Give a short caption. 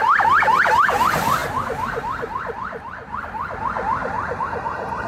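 Emergency vehicle sirens. First comes a single slow wail sweeping down and back up over a steady rumble.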